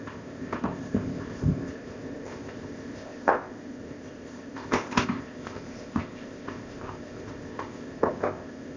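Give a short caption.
Sharp knocks of a cricket bat meeting a ball and the ball bouncing on the hard floor, about six loud ones at irregular intervals with quieter taps between, over a steady low hum.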